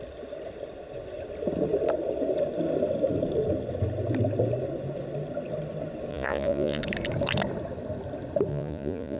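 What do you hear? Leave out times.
Scuba divers' exhaled bubbles from their regulators gurgling continuously, heard underwater and muffled.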